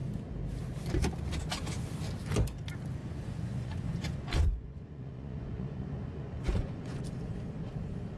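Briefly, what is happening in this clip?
Parked car with a low rumble, heard from inside the cabin, and a string of clicks and knocks as doors are opened and shut.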